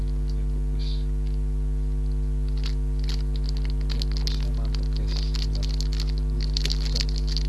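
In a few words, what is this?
plastic wrapper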